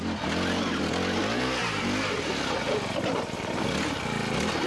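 Gas-powered ice auger engine running and drilling through the ice, its pitch rising and falling again and again as the revs change.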